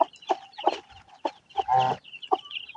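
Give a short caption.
Village chickens and white domestic geese calling: chickens clucking.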